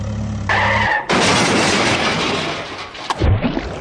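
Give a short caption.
A steady engine hum.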